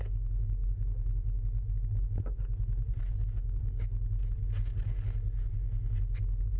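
Polaris RZR side-by-side's engine idling steadily, a constant low drone, with a few short clicks or knocks scattered through it.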